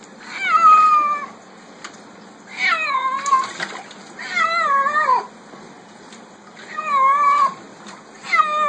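Domestic cat meowing in protest at being bathed: five drawn-out calls, each about a second long and mostly falling in pitch at the end, a second or two apart, that sound like "no".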